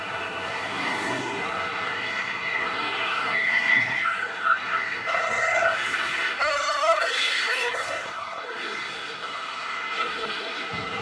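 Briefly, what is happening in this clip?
Several German two-tone emergency vehicle sirens (Martinshorn) sounding at once, out of step with each other, each stepping back and forth between a high and a low note.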